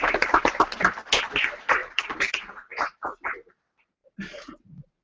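Audience applause: dense clapping that thins to a few scattered claps and stops about three seconds in, followed by one short noise near the end.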